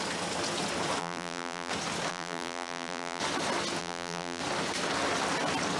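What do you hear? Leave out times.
Heavy rain and hail pouring down: a dense steady hiss with scattered sharp hits.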